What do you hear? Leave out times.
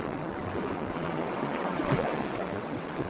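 Sea surf washing up on the shore, a steady hiss of breaking water.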